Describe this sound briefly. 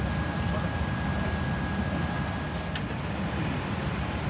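Steady low cabin hum inside a Boeing 787-10 airliner.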